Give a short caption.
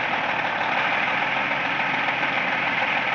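International 8200 truck's diesel engine idling steadily.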